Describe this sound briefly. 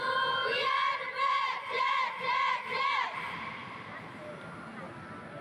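A group of young voices shouting a chant in unison.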